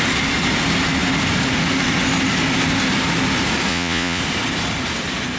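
Container freight train's flat wagons rolling by on the rails: a steady, loud rumble of wheels on track that begins to fade over the last couple of seconds as the last wagons pass.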